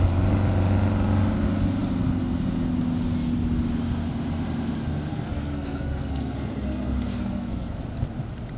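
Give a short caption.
The 1978 American LaFrance tiller ladder truck's 8V71 Detroit Diesel, a two-stroke V8 with a vertical exhaust, running as the truck drives past, its note rising and falling with engine speed.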